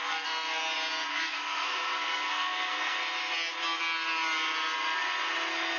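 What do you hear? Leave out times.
Three short spells of power-tool noise.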